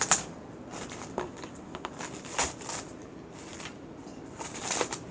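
Plastic cling wrap crinkling and rustling faintly as hands press and smooth it tightly around a wax-paper-wrapped block of cornbread, with a couple of sharper crackles near the start.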